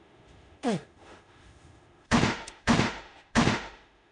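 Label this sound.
impact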